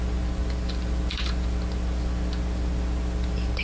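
A few faint clicks on a computer keyboard, the loudest a quick double click about one and a half seconds in, over a steady low hum.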